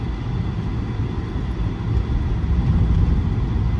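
Interior noise of a 1985 Mercedes-Benz 380SE under way: its 3.8-litre V8 and the tyre and road rumble make a steady low drone. It grows a little louder partway through.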